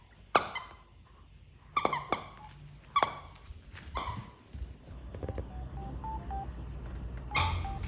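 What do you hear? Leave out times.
A Maltese dog chewing a rubber squeaky toy makes it squeak again and again.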